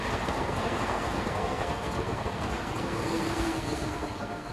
Near the railroad tracks, Trains traveling through, Traffic Sound, Railway level crossing
Zoom H6 MS+ Rode NT4
Yilan County, Taiwan, 26 July 2014